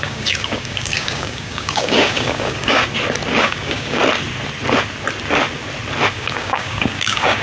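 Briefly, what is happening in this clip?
Close-up crunching and chewing of a thin, flat, crispy cookie bitten and chewed with the mouth near the microphone.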